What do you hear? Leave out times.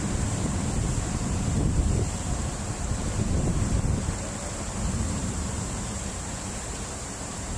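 Heavy rainstorm.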